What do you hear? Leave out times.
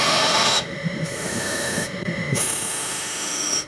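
Turning tool cutting into a spinning wood blank on a lathe, a dense scraping and tearing of shavings that comes in short, repeated strokes with frequent abrupt breaks. A faint steady hum runs underneath.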